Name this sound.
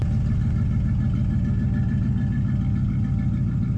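car engine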